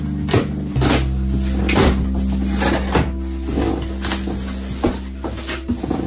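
Scissors set down on a tabletop, then the taped flaps of a large cardboard shipping box pulled open and folded back: a series of sharp knocks and cardboard rustles, the loudest about two seconds in.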